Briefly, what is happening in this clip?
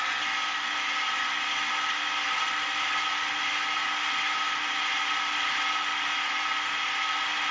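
A few light taps and knocks.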